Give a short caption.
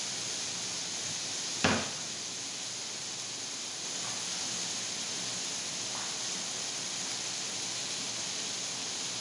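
Chicken pieces sizzling on a hot steel plate over a gas burner, a steady hiss.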